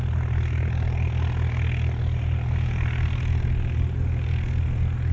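CubCrafters Carbon Cub's piston engine and propeller running at low power as the light aircraft lines up on the runway, a steady low drone.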